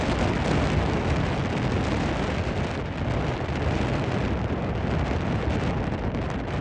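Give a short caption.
Speed boat under way: a steady rush of wind and water noise, with no clear engine note standing out.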